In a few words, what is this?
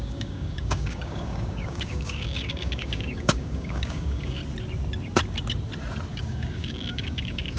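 hoe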